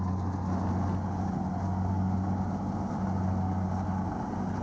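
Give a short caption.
Kubota DC-70 Plus combine harvester's diesel engine running steadily as it harvests rice.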